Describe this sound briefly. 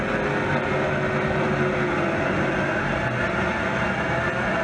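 Live rock band with distorted electric guitar and bass playing a dense, unbroken wall of noise. It is heard through a crude, overloaded audience recording made on a Minidisc.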